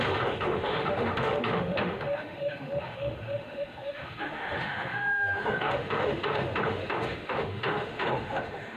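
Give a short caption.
Chickens.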